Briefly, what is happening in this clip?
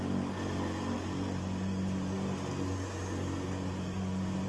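1980 Hoover Senior Ranger U4014 upright vacuum cleaner running steadily, a low motor hum, as it is pushed back and forth over carpet.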